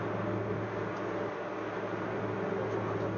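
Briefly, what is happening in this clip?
Gornergrat Bahn electric cog-railway train climbing, heard from inside the cab: a steady low hum from the traction motors and gearing over the rumble of the running gear, holding one pitch.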